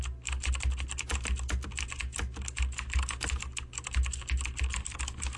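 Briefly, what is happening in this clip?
Computer keyboard typing: a rapid, steady stream of key clicks over a low hum.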